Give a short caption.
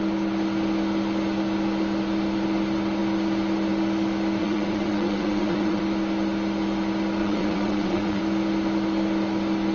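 Hot air rework station blowing.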